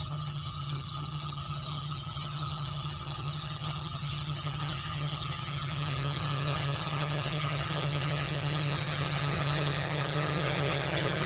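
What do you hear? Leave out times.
John Deere tractor's diesel engine running steadily under load while driving a rotavator through hard, dry soil, with a thin steady whine above the engine.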